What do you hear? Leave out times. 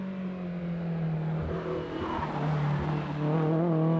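Alfa Romeo GTV 2000's twin-cam four-cylinder engine revving hard through the gears, its pitch climbing and falling again and again over several drive-bys.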